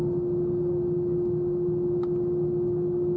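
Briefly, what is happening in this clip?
Inside the cabin of an Airbus A321-211, the CFM56 turbofan engines run steadily: a constant drone with one strong unchanging tone. There are a few brief dips in loudness and faint cabin rattles late on.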